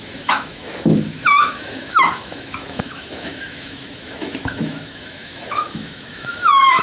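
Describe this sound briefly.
Whiteboard being wiped with a duster.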